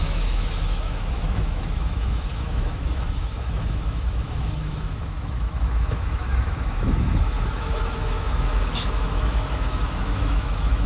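Truck engine running in a steady low rumble, heard from inside the cab as the truck rolls slowly. A brief high chirp comes about eight and a half seconds in.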